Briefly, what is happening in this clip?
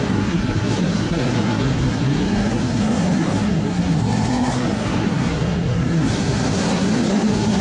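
Motocross bikes running and revving on an indoor dirt track, their engine pitch rising and falling as riders take the jumps, inside a large hall.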